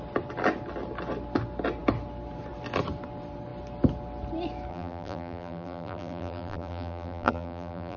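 Fingers picking, scratching and pressing at the sealed edge of a cardboard box to break its seal: scattered small taps and scrapes, with two sharper clicks, one near the middle and one later, over a faint steady hum.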